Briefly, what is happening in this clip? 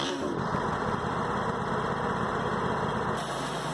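Chainsaw cutting into a large pine log.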